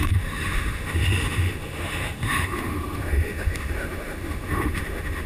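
Low rumbling and scattered bumps from a body-mounted camera rubbing and knocking as the climber moves on rock, with wind on the microphone.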